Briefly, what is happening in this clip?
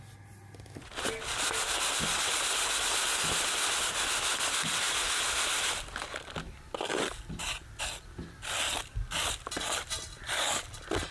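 Coarsely ground wheat being shaken and tossed in a reed winnowing tray (chhaj): a dense rustling hiss of grain sliding across the reed, steady in some stretches and broken into quick rhythmic shakes in others. This is the winnowing that sorts husks and the coarsest bits from the cracked wheat.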